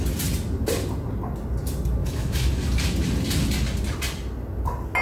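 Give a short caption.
Handling of a foil-wrapped baking pan: aluminium foil crinkling as it is pressed around the pan, with a few sharp knocks of the pan against the counter.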